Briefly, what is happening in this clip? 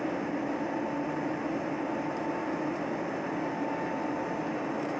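Steady cabin drone of an Airbus A320neo in its climb after takeoff, heard from a window seat beside the engine: a constant rush of engine and airflow noise with a low hum and a faint higher tone that wavers in and out.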